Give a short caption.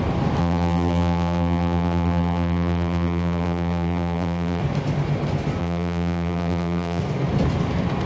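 Inside a NABI 40-SFW transit bus under way.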